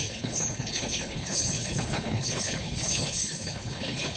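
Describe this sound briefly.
Long rake of Indian Railways LHB passenger coaches running past at speed: a continuous rumble of wheels with rapid clatter over the rail joints.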